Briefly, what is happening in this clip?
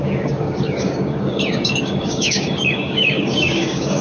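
Wild birds chirping and twittering outside.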